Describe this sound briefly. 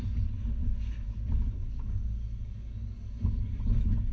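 Diesel engine of a Hitachi ZX280 excavator running under load, heard from inside the cab, with irregular crashes, knocks and scraping as the bucket tears down timber and corrugated-metal roofing.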